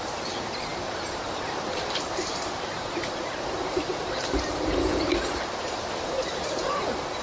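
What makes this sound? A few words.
ambience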